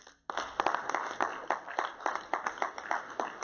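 Audience applauding: a few scattered claps, then the whole room breaks into steady clapping about half a second in.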